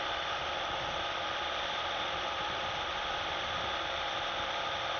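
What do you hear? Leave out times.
Cabin noise of a Citroën Nemo's 1.3 Multijet four-cylinder turbodiesel and tyres, cruising steadily at motorway speed in fifth gear.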